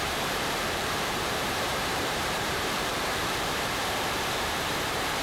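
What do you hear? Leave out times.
Small RC turbine jet engine whining steadily at low speed.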